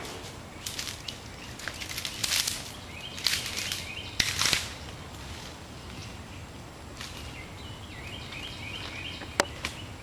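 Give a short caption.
Woodland ambience.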